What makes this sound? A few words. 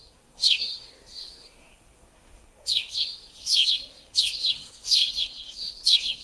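bird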